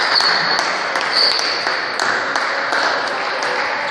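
Table tennis balls clicking off tables and bats around a sports hall, a quick run of light taps, with short squeaks of sports shoes on a wooden floor.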